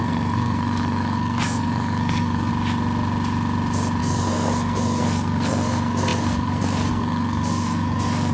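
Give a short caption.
Air compressor running with a steady hum.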